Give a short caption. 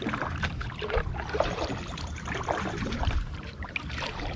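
Kayak paddling on calm river water: repeated paddle dips, splashes and drips. A few louder low thumps come through.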